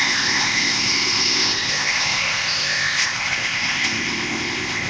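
Angle grinder with a cutting disc cutting through steel rebar, a steady high-pitched grinding. Its tone shifts slightly about three and a half seconds in.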